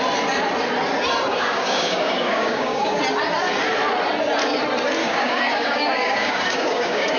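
Steady, overlapping chatter of many voices in a room, with no single voice standing out.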